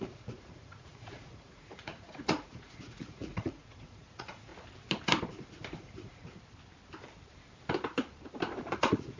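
Hand-held Phillips screwdriver tightening screws through a plastic hood deflector into its metal mounting brackets: irregular light clicks and knocks, with a busier run of them about two-thirds of the way in.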